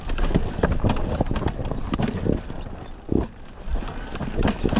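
A dirt bike bumping down a steep rocky trail: irregular knocks and clatter as the wheels and suspension hit stones, over a steady low rumble.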